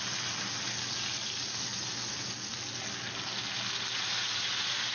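Steak frying in a pan of hot butter and olive oil, a steady sizzle.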